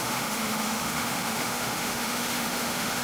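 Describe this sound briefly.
Squid simmering and sizzling in its own released liquid in a stainless steel pot, a steady hiss with a low steady hum underneath.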